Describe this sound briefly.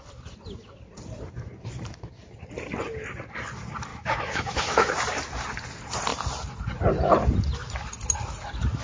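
A husky crying and whining frantically while other dogs wrestle over it, with scuffling in the grass.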